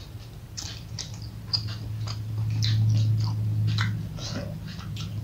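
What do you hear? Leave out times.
A person chewing a mouthful of rice and curry, with irregular soft mouth clicks and smacks. A low steady hum runs underneath.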